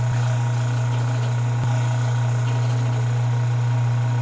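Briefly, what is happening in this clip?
De-airing pug mill running with a steady electric hum, a few knocks sounding as clay is pressed into its hopper.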